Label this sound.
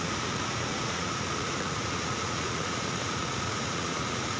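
rushing water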